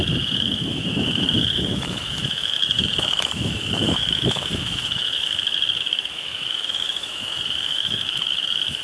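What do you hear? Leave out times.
A dense chorus of frogs calling, a steady high-pitched pulsing trill that never breaks.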